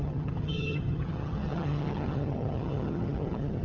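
Low steady vehicle engine and road noise, with one short horn beep about three-quarters of a second in.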